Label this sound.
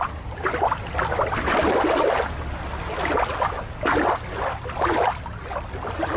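water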